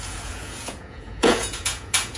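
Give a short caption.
Drywall skimming blade being worked with joint compound: a couple of stretches of scraping hiss.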